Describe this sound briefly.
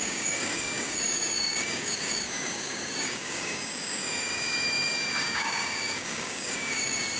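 High-speed air-turbine dental handpiece with a diamond bur cutting a model tooth: a steady high whine over a hiss, its pitch dipping again and again as the bur bites into the tooth and coming back up as it is eased off.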